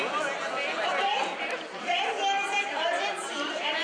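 Speech only: voices talking over one another in a large hall, with chatter rather than a single clear voice.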